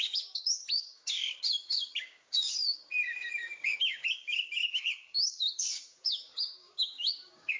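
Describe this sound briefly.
Oriental magpie-robin singing: a rapid, varied stream of clear whistles, slurred rising and falling notes and chirps, with barely a pause.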